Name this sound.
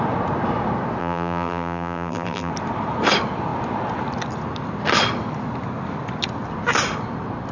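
electric fence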